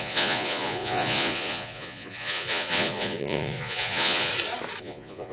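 A faux-leather handbag being handled and turned over: rustling and scraping with many light clicks and clinks from its metal chain strap and fittings.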